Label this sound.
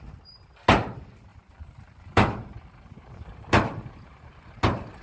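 bang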